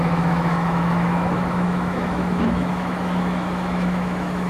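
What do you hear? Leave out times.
A car on the road, heard from inside: a steady engine drone with tyre and road noise at a constant level.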